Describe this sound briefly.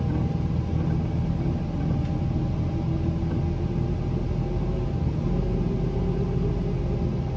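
Interior sound of a 2007 New Flyer C40LF city bus with its Cummins C Gas Plus natural-gas engine running as the bus drives, giving a steady low drone with a faint steady whine.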